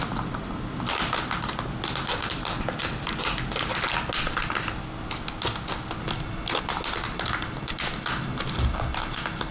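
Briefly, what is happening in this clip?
A crinkly metallized anti-static bag being opened and handled, giving irregular clusters of sharp crackles with short pauses between them.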